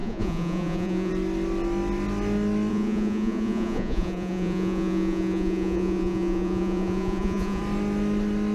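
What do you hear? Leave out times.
Peugeot 206 XS rally car's four-cylinder engine heard from inside the cabin, running hard at high revs.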